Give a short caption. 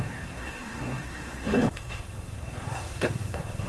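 Scattered sharp clicks and knocks of parts being handled by hand under a truck, over a steady low hum.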